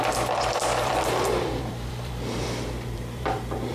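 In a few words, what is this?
pouring water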